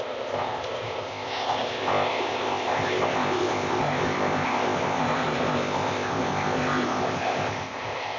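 JNR-era 185 series electric train passing close by: a steady hum from its motors and gears over the rumble of wheels on the rails, growing louder about two seconds in and falling away near the end.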